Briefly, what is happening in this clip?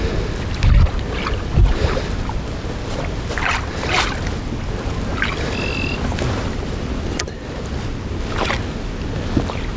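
Small splashes and water lapping at a boat hull as a twitchbait is worked in a figure-eight at the boat's side.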